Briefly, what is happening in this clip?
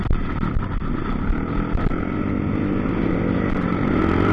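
Trail motorcycle engine heard from on board, revving up and down as the bike is ridden through deep mud ruts.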